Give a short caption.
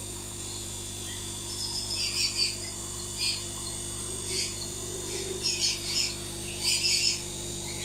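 Steady low hum of aquarium equipment.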